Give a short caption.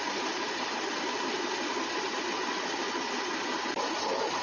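Wood lathe running with a steady motor hum.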